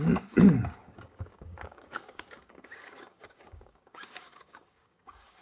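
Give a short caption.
Hands handling a clear plastic packaging insert and cardboard box: irregular plastic rustling and scraping with scattered sharp clicks.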